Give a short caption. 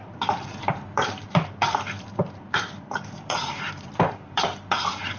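Metal spoon mixing minced pork in a stainless steel bowl.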